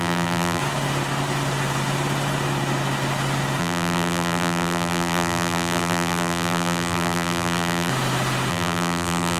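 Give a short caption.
Crawler excavator's diesel engine running steadily as the machine digs, its low note stepping down and back up a few times.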